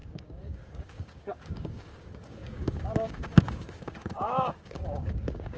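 Footballers running on grass and touching a football, with a string of soft thuds and one sharp, loud kick of the ball about three and a half seconds in. Short shouts from players come just before and about a second after the kick.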